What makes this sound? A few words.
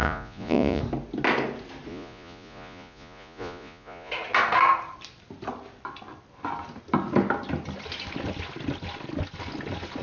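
fuel pouring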